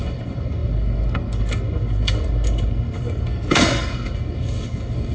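Plastic dashboard side trim panel on a Tesla Model 3 being pried off by hand. Its retaining clips let go with one loud, sharp snap about three and a half seconds in, among lighter clicks of plastic being handled.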